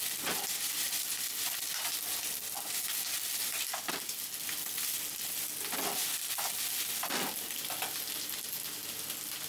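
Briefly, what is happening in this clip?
Marinated chicken pieces sizzling and crackling in hot oil in a nonstick frying pan, stirred and turned with wooden chopsticks a few times.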